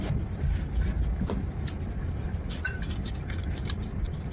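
A fork clinking and scraping against a bowl while salad is tossed and eaten, with scattered light clicks and a couple of sharper, briefly ringing clinks.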